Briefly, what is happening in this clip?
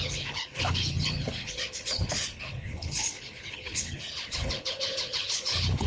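Zebra finches calling: many short, quick chirps overlapping, with a low rumble underneath at times.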